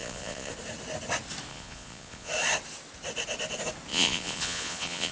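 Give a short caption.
Medium steel nib of a fountain pen scratching faintly across Clairefontaine paper as it draws loops and long lines.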